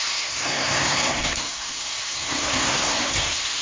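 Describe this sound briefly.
A small motor running with a grinding, scraping noise.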